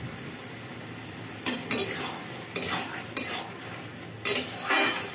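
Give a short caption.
Metal spatula stirring and scraping thick bottle gourd curry around a metal kadai as it is cooked down until dry.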